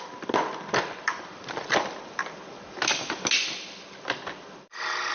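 Plastic clicks and knocks as a food processor's lid and feed-tube pusher are handled and locked in place, then, about four and a half seconds in, the food processor's motor starts and runs with a steady whirring hum, whipping heavy cream.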